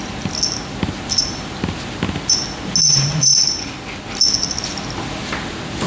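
A cat playing with a toy mouse on a string: a series of about six short, high-pitched sounds, the loudest two a little past the middle.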